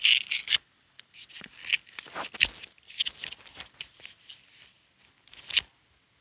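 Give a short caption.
Handling noise.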